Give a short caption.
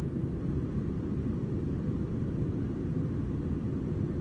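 Airbus A321-231 in flight, heard inside the cabin: a steady deep rumble of its IAE V2500 turbofan engines and the rushing air, with almost nothing in the higher range.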